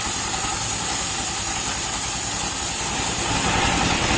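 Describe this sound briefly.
Single-cylinder stationary diesel engine running steadily, driving a band sawmill as a palm-trunk slab is fed through the blade. A hiss from the blade cutting the palm wood rises and falls a couple of times over the engine's steady pulse.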